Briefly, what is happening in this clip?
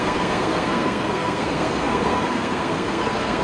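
R188 subway train accelerating out of an underground station, a steady, loud rumble of wheels on rail as its cars run past.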